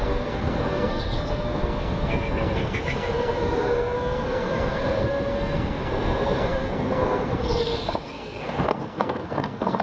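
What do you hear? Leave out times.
Indoor electric go-kart motors whining, the pitch rising and falling with speed through the corners.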